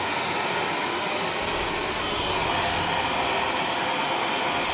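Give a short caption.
Handheld hair dryer blowing steadily as short hair is blow-dried: an even rush of air at a constant level.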